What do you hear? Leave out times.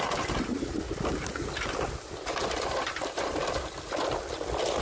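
Bicycle rolling along a concrete road, rattling and clattering unevenly as it goes.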